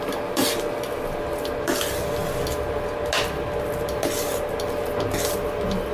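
Metal spoon stirring a thick, wet semolina-and-muskmelon mix in a stainless steel pan, scraping and knocking against the pan with several sharp clinks, the loudest nearly three and a half seconds in. A steady hum from the running induction cooktop lies underneath.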